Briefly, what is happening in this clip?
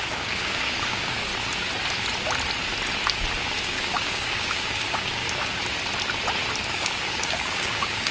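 Water from a garden fountain falling and splashing steadily, an even hiss with scattered small drips.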